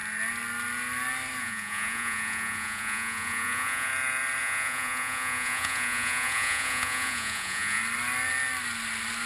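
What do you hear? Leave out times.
Snowmobile engine running hard through deep powder.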